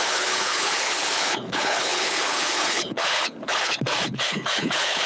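Ryobi cordless reciprocating saw with a metal-cutting blade sawing through an aluminum angle bracket, the blade lubricated. It cuts steadily, breaks off briefly a little under one and a half seconds in, runs in several short stop-start bursts through the middle, then cuts steadily again near the end.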